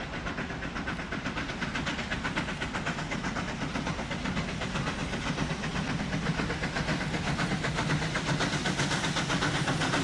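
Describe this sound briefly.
A steady rushing, hissing noise that grows louder and louder.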